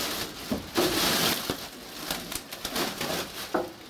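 Clear plastic wrapping crinkling and rustling as a large wrapped figure is gripped and shifted inside a cardboard box, with a few sharper knocks among the rustle.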